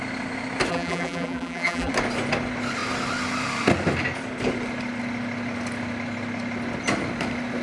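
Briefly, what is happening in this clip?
Rear-loader garbage truck's diesel engine running steadily.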